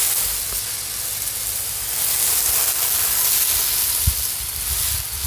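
Garden hose spraying water onto a sand bed, a steady hiss of water falling on wet sand as the base is soaked to settle it. A brief thump about two thirds of the way in.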